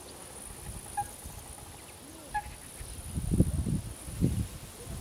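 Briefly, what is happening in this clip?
Insects chirring steadily and high-pitched.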